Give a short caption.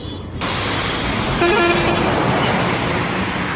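Bus stand ambience: buses' diesel engines running with a steady low rumble and hum.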